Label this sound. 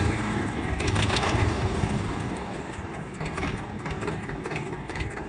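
engine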